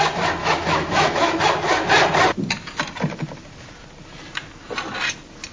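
Saw cutting wood in rhythmic strokes, about four a second, over a low steady hum; it cuts off suddenly about two and a half seconds in. After that come a few faint clinks of a serving spoon against metal dishes.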